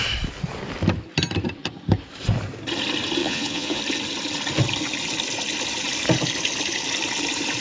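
A boat's carpeted livewell hatch lid clunks and knocks as it is opened. About two and a half seconds in, a steady rush of water in the livewell begins.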